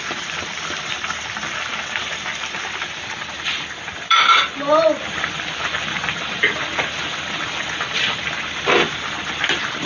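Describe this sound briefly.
Canned ground meat and sliced hotdogs sizzling in a frying pan while a spatula stirs them, with occasional clicks of the spatula against the pan.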